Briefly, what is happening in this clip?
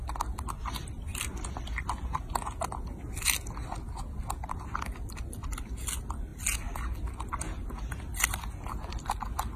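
A baby monkey biting and chewing strawberries: a steady run of small irregular clicks and smacks, some sharper than others.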